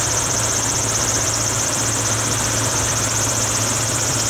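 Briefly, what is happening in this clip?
Steady machine noise.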